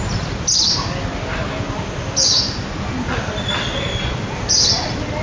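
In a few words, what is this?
bird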